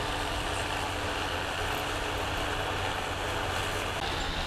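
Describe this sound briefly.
John Deere farm tractor's diesel engine running steadily under load, pulling a disc harrow through dry soil: a constant low engine drone over a dense rushing noise.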